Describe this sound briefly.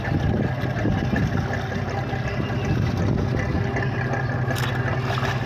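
Fishing boat's engine idling steadily, with irregular knocks and splashes as a hooked shark is hauled against the hull.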